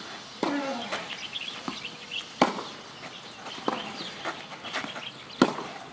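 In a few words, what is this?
tennis ball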